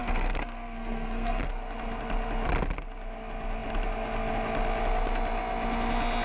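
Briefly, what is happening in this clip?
Vehicle engine running hard and steady.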